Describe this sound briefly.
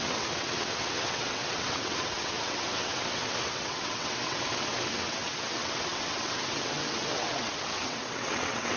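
Water pouring from an inlet pipe into a koi tank, a steady splashing rush.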